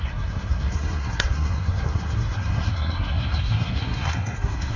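Birds calling outdoors: a rapid high rattling trill for about two seconds, then a lower fast trill, over a steady low rumble, with one sharp click about one and a half seconds in.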